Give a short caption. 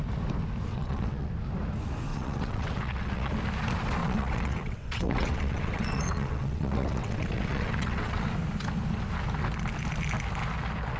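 Constant wind buffeting on the microphone during a fast mountain-bike descent, mixed with the tyres on dirt and the bike rattling and knocking over rough ground.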